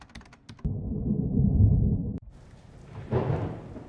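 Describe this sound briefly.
Thunderstorm: steady heavy rain with thunder rolling again and again.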